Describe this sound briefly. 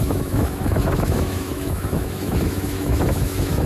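Small inflatable boat's motor running steadily under way, with water slapping and splashing against the hull and wind buffeting the microphone.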